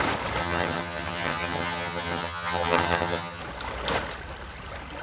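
Shallow creek water running and trickling around a makeshift dam of stones and plastic sheeting, with a few brief splashes about three and four seconds in.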